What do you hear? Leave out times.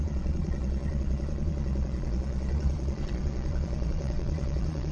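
Idling diesel-electric locomotives, a GE C44-9W and an EMD SD60M, giving a steady low engine drone.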